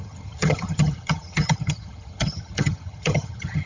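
Computer keyboard being typed on: about a dozen separate key clicks at an uneven pace, with a short pause midway.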